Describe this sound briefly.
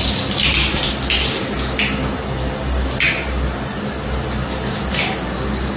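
Shower running.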